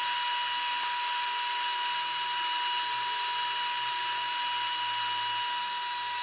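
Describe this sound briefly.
High-speed spindle of a JewelPro jewellery CNC machine running steadily as its fine bit engraves a diamond-cut finish into a metal pendant blank: a strong high-pitched whine over a hiss.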